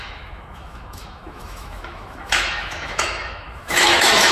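Breaker bar on a 2JZ engine's crank pulley bolt being heaved on, with a few sharp metallic knocks and creaks from the tool and engine stand. About three and a half seconds in comes the loudest sound, a harsh metallic crack with ringing, as something gives under the strain.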